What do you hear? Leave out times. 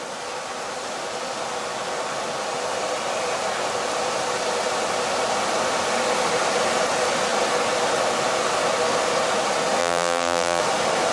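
Gas wok burner firing under the wok.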